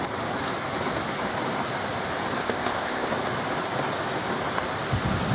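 Heavy rain pouring steadily onto a street and trees during a storm. About five seconds in, low rumbles of wind begin hitting the microphone.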